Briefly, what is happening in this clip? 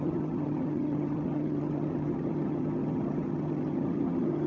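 Racing motorcycle engine at high revs, heard on board. It holds a near-steady pitch, creeping up slightly.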